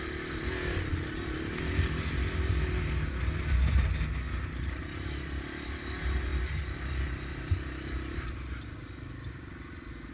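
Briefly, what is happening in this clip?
Dual-sport motorcycle engine running on a dirt trail, its pitch rising and falling with the throttle, over a heavy low wind rumble.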